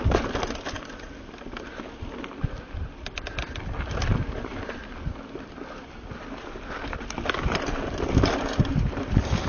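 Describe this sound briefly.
Mountain bike rattling and knocking over a rough dirt trail, with tyres running on dirt and leaves and wind rumbling on the microphone.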